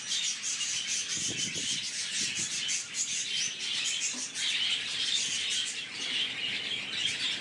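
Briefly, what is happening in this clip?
A colony of budgerigars chattering and chirping continuously, many birds calling over one another.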